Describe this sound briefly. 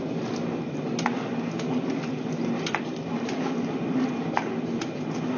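Hen's eggs being cracked one after another on the rim of a large steel pot: irregular sharp taps, over a steady low hum.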